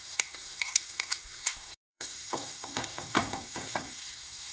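Oil sizzling in a nonstick frying pan as mashed potato is scraped off a plate into it, with sharp clicking taps in the first two seconds. The sound cuts out briefly about two seconds in, then a wooden spatula scrapes and stirs the potato into the fried onion masala.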